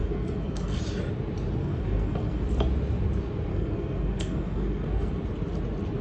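Eating sounds: a few light clicks of a fork against a ceramic bowl, and chewing, over a steady low hum.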